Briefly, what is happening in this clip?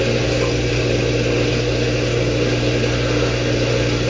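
Aquarium filter running: steady water trickling and flowing, with scattered small blips like bubbles or drips, over a continuous low motor hum.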